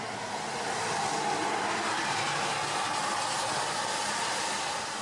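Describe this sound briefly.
A vehicle passing on a wet street.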